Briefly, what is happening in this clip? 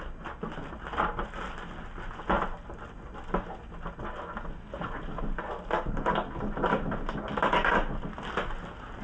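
Hands pulling packing tape and plastic from inside an HP Photosmart D110a inkjet printer: crinkling and rustling with scattered clicks of the printer's plastic parts.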